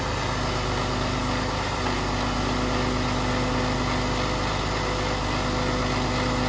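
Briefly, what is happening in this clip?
Heavy delivery lorry's diesel engine running steadily while its truck-mounted hydraulic crane unloads pallets, with a low rumble and a steady hum.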